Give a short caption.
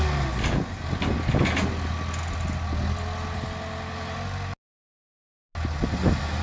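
Telescopic handler's diesel engine running while its hydraulics whine up and down as the raised boom pushes a large square straw bale onto a high stack, with scattered knocks and scrapes.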